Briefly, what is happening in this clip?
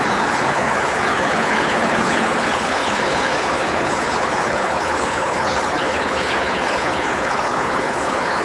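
Steady outdoor background hum, with small birds chirping faintly now and then.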